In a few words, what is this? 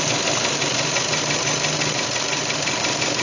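car engine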